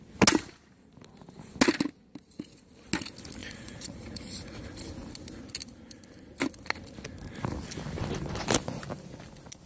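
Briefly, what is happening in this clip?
A burnt plastic motorcycle helmet being handled and pulled apart on paving stones: several sharp knocks and clatters of the hard shell, with crackling and tearing as its rubber edge trim is pulled off.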